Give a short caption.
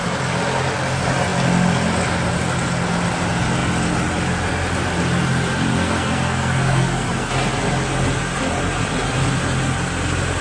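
Electric double-cut metal shears running steadily while cutting across a ribbed metal roofing panel.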